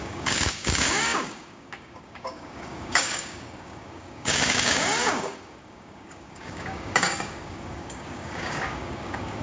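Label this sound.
impact wrench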